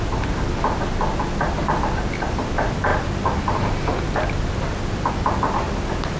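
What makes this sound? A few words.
plastic parts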